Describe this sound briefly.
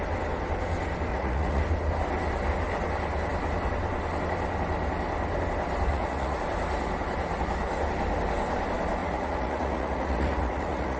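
Vande Bharat Express electric multiple unit running at speed, heard from inside the driver's cab: a steady low rumble with a faint constant high tone.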